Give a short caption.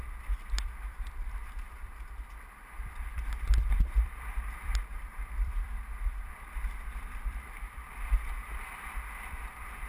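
Wind buffeting the microphone of a helmet-mounted action camera on a fast mountain-bike descent, with the rolling noise of tyres on loose rock and a few sharp clicks and knocks as the bike rattles over stones.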